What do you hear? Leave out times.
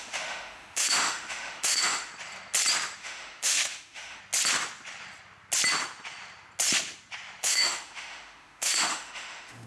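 Suppressed .300 Blackout AR-15 firing.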